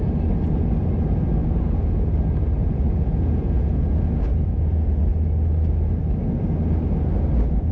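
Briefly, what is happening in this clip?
Steady low rumble of an Airbus airliner's jet engines and airframe heard from inside the cabin while the aircraft taxis, with a few faint clicks.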